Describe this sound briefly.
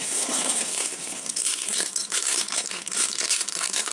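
Small clear plastic bags of motorcycle handguard mounting hardware crinkling and rustling as they are handled.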